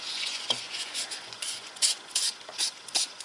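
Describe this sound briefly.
Cardstock glue tabs being bent and rubbed into shape by fingers: a string of short, dry paper rubs and rustles with a couple of faint clicks.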